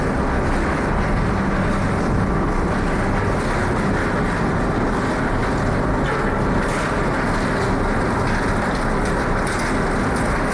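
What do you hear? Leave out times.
Aluminum dross processing machinery running: a loud, steady industrial rumble with a rattling clatter and sharp metallic clicks.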